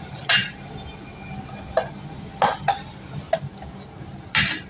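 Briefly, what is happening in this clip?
Knife blade tapping against the steel tray as it cuts through steamed egg pudding: about six sharp clicks at uneven intervals.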